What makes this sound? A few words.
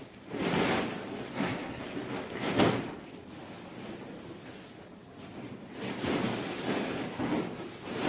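plastic bag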